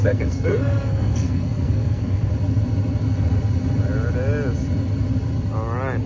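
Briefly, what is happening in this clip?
Trane XV80 gas furnace: the draft inducer runs with a low rumble.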